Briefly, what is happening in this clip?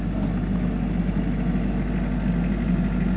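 Compact tractor's engine running steadily as the tractor drives with its loader bucket raised, growing gradually louder as it comes closer.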